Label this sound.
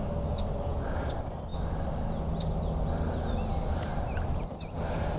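bird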